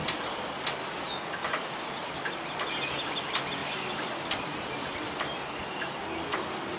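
Scattered, irregular light clicks from a rag and fingers working around the bead of a small lawnmower tire against its metal rim, over steady outdoor background noise with faint bird chirps.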